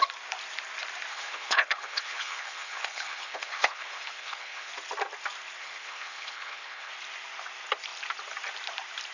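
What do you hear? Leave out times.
Steady crackling and fizzing of shallow water lapping among the shore rocks, with a few scattered knocks of gear being handled and loaded into the boat.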